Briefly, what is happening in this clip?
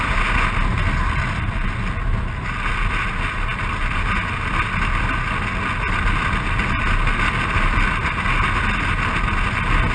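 Motor scooter riding along at speed: a steady run of engine and rushing wind and road noise at the on-board camera.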